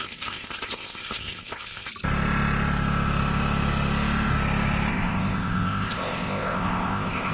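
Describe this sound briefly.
Diesel fuel draining out of a tractor's fuel tank in an uneven splashing trickle.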